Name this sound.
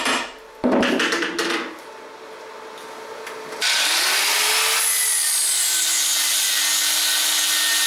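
bandsaw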